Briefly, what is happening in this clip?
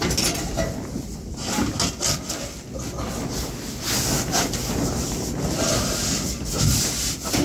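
Sheet-metal stovepipe sections being handled and pushed up into a roof opening.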